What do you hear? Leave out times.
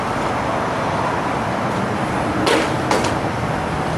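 Steady outdoor rumble and hiss of distant traffic.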